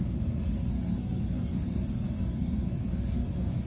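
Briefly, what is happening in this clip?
Steady low rumble heard inside a Sound Transit Sounder commuter train coach as it rolls along the tracks.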